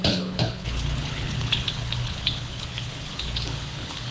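Chopped garlic and onion sizzling and crackling in hot oil in a wok, with a couple of sharp knocks near the start.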